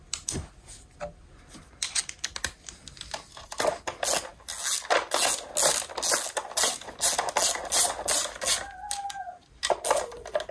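Hand ratchet clicking in quick, even runs as it turns the 10 mm bolts of a timing belt cover on a Citroën BX engine, with a short squeak about eight and a half seconds in and a brief pause before the clicking resumes.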